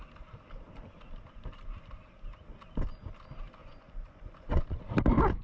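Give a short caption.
Handling noises on a plastic kayak: knocks and rubbing of a rod, reel and hands, with water lapping at the hull and wind on the microphone.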